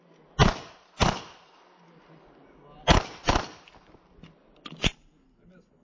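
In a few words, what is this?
pistol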